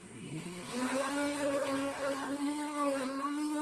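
A 3¼-horsepower Porter-Cable router spinning up to speed over the first second, then running steadily with a high motor whine. The pitch sags briefly about three seconds in as the pattern bit cuts into the quarter-inch plywood.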